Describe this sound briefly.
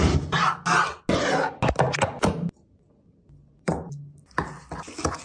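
A knife slicing crisply through a large green brinjal on a wooden board, in a quick run of cuts. After a short pause, a spoon tips spice powder into a bowl.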